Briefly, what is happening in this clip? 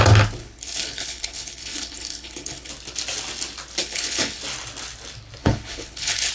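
A plastic wrapper crinkling and tearing as a pack is opened by hand.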